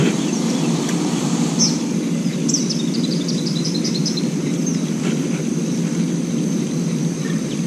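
Outdoor ambience: a steady high insect drone over a steady low hum, with a bird giving a quick run of about eight short chirps around two and a half to three and a half seconds in and a few single chirps elsewhere.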